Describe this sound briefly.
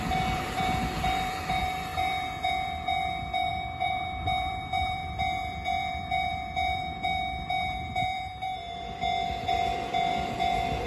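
Level-crossing warning bell ringing in a steady, fast repeating pulse while an electric multiple-unit local train passes close by.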